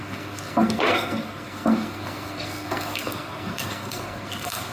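Eggs knocked against a bowl and a fork clinking in a bowl of flour: a few sharp knocks, the loudest about a second in, then lighter clicks.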